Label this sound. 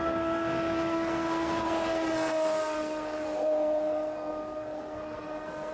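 RC boat engine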